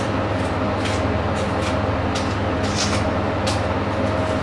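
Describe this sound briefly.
Small kitchen knife peeling onions by hand.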